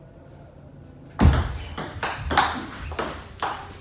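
Table tennis rally: the celluloid-type ball clicking sharply off bats and table in quick alternation, about three hits a second, starting about one and a half seconds in after a short pause.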